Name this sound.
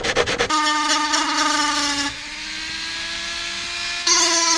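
sandpaper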